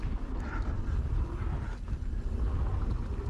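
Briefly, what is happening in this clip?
Mountain bike ridden fast down a rough bike-park enduro trail: wind rushing over the microphone with a steady rush of tyre noise and constant rattling and knocking as the bike goes over roots, rocks and jumps.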